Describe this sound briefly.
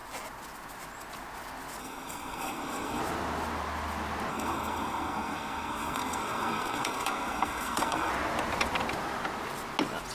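Light knocks and clicks of gloved hands working on the intake parts and threading a bracket bolt by hand in a car's engine bay.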